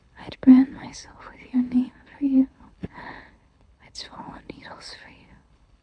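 A woman whispering softly and close to the microphone, in two phrases with a short pause between them.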